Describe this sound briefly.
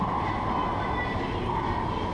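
Steady low rumble of background noise in an enclosed racquetball court.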